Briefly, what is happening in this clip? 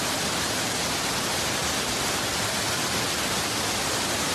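Large waterfall: a steady rush of falling water, an even hiss that holds the same level throughout.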